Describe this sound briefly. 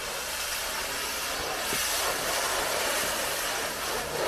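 Pressure washer jet spraying water onto a car's bodywork: a steady hiss of spray.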